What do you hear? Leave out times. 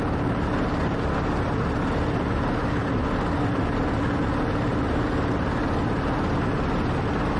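Miniature Class 91 replica locomotive running along its track, a steady mechanical hum with running noise.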